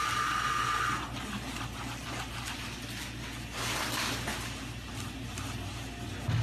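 Plastic utensil stirring glue and paint on a paper plate, with faint scraping strokes. A steady high whine stops about a second in. A single sharp knock about six seconds in is the loudest sound.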